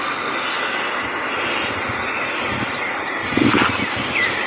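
Steady outdoor background noise, with a short louder rumble about three and a half seconds in.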